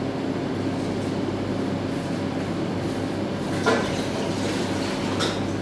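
Samsung microwave oven running with a steady hum while it heats a bowl of lemon water. Two short knocks cut in, a louder one about four seconds in and a softer one a second and a half later.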